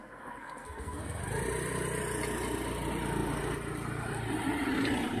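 A motor vehicle's engine running close by: a low steady hum that builds up about a second in, then holds. A sharp click sounds near the start.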